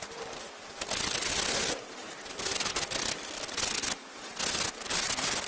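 Paintbrush stroking water-based varnish onto grooved wooden decking boards: about five soft, scratchy brush strokes, roughly one a second, starting about a second in.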